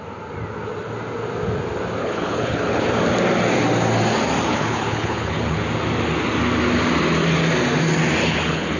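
Motor vehicles passing on the street alongside: engine and tyre noise that swells and fades twice, loudest about three and a half seconds in and again near the end.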